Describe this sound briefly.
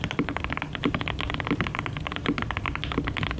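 Continuous fast typing on a Satisfaction 75 custom mechanical keyboard with Everglide Aqua King V3 linear switches, an FR4 plate and cherry-profile ABS keycaps, foam- and tape-modded: a dense run of clacking keystrokes with a few short breaks.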